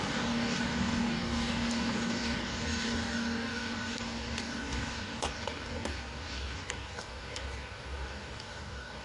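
Electric locomotive running light and moving away, its steady hum fading, with a string of sharp clicks from the wheels on the track, the loudest a little past halfway.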